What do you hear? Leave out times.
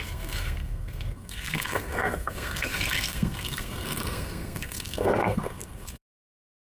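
Water poured from a steel bowl onto a flat stone grinding slab, splashing and trickling unevenly.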